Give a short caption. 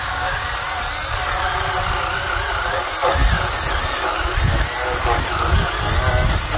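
SnapFresh 20-volt battery mini chainsaw's electric motor and chain running steadily while cutting through a thick log. The pitch wavers as the chain works under load.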